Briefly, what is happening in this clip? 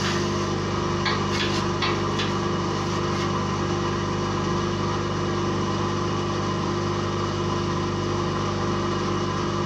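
Machinery running with a steady motor hum, under the rubbing of a cloth over a perforated steel table.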